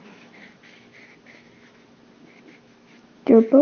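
Pencil sketching on paper: faint, short scratching strokes, about three a second.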